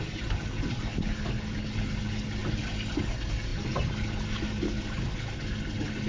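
Water sloshing and trickling, with a few small splashes, over a steady low hum.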